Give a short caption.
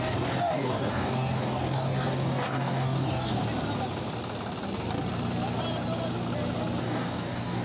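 Diesel tractor engines running hard at full load in a tractor tug-of-war, a Sonalika pulling against a New Holland 5620, giving a steady deep drone.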